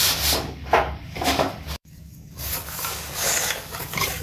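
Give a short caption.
Cardboard boxes being handled.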